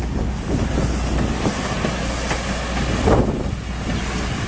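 Heritage passenger coaches of a steam-hauled train rolling past on the track, the steel wheels rumbling with irregular clacks over the rails. Wind rumbles on the microphone underneath.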